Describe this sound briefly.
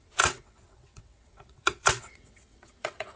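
Small plastic clicks and light scraping from a plastic pick prying at a cable connector inside an Apple AirPort Extreme router's plastic case. A handful of sharp clicks come at irregular intervals, with fainter ticks between them.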